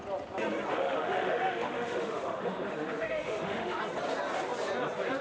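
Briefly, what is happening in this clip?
Chatter of many people talking at once, an indistinct crowd babble with no single voice standing out.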